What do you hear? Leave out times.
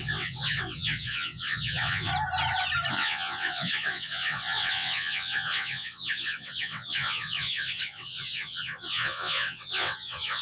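Chickens clucking, over a dense high chirping or peeping that runs on throughout.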